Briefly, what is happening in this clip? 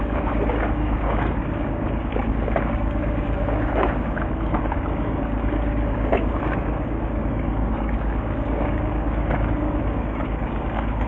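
Fishing boat's engine running steadily at low revs, a constant low hum with a faint steady tone, mixed with wind on the microphone.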